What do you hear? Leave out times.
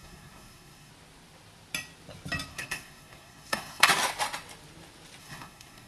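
A metal slotted spatula clinking and scraping against a roasting tray and a ceramic plate as roast potatoes are served, in three short clusters of clatter with quiet between.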